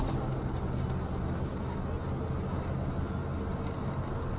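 Steady low drone of a car's engine and road noise, with no sudden events.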